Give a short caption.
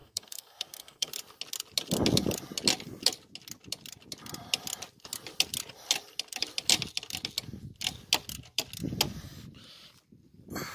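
Ratchet socket wrench clicking in irregular runs as bolts on the belt tensioner are worked, with a few dull knocks of tools and hands against the engine.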